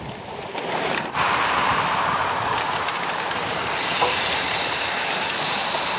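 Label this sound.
bicycle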